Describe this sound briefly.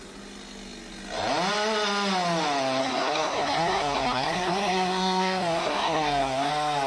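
Two-stroke chainsaw idling.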